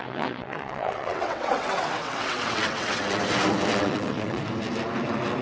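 A formation of F-15 Eagle fighter jets passing low overhead: jet engine noise that builds to its loudest about three to four seconds in and stays loud, with a sweeping, phasing rush as the aircraft go by.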